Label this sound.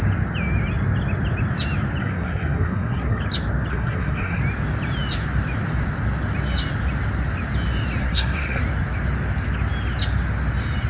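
birds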